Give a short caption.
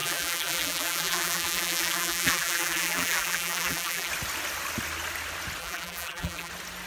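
Small creek running and splashing over thin, layered rock ledges in little cascades.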